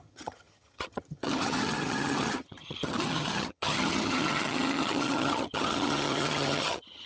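Electric jigsaw cutting the curved course of a riverbed out of a wooden baseboard, running in several stretches with brief breaks about 2.5 and 3.5 seconds in, and stopping about 6.5 seconds in.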